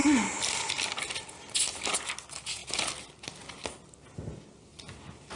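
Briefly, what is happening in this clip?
Sheets of paper and a folder being handled and shuffled on a tabletop.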